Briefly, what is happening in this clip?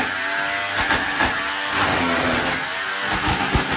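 Electric rotary hammer in chisel mode running, its motor whine steady under rapid hammering as the chisel bit breaks old plaster and mud render off a brick and adobe wall, with short knocks of chunks breaking away.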